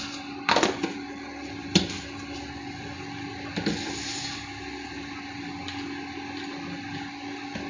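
A spoon stirring dry flour in a plastic bowl, knocking against the bowl a few times with short sharp clicks, the loudest about half a second in. A steady background hum runs underneath.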